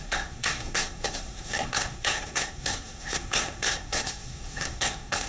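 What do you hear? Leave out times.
A tarot deck being shuffled by hand.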